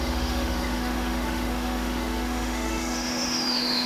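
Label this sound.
ambience track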